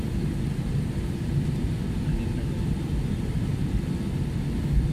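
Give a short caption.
Steady low rumble of cabin noise inside an Airbus A320-200 as it taxis, with a faint constant hum.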